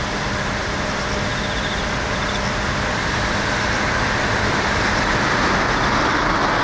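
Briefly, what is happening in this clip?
Boeing 767-300 airliner's jet engines running at taxi power as it rolls along the taxiway, a steady rushing whine.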